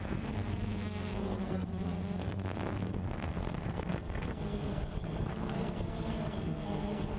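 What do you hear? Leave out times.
DJI Phantom 2 quadcopter's brushless motors and propellers buzzing steadily, close up, as heard from the camera on board, the pitch drifting up and down as the throttle changes. Some wind noise on the microphone.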